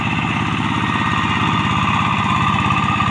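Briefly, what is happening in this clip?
Yanmar TF single-cylinder diesel engine of a Quick TL800 hand tractor running steadily under load as its cage wheels churn through a flooded rice paddy.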